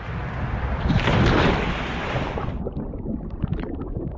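A big splash into a swimming pool, loudest about one and a half seconds in. Then muffled bubbling and crackling as the action camera's microphone sits underwater among the bubbles.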